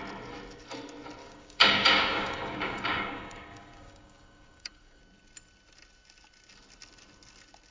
Polesie, Łódź Kaliska, Polska - lightning rod water tower
zoom h4n, contact microphone, Field recording of the urban ecology collaborative project with John Grzinich organized by the Museum of Art in Lodz